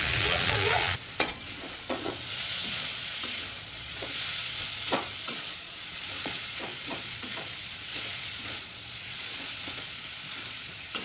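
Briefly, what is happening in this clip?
A steel spatula stirring and scraping through hilsa fish head, potatoes, onions and rice frying in a kadai on low-to-medium flame: a steady sizzle with irregular clicks and scrapes of the spatula against the pan.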